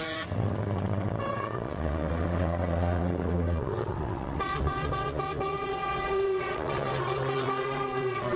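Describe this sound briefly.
Big trucks passing close with diesel engines running, sounding loud multi-note air horns in several long blasts, the notes changing within a blast.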